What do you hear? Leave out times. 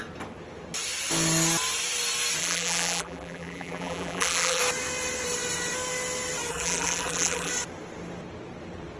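Handheld electric power tools working on wood, heard as several short clips cut together with abrupt breaks.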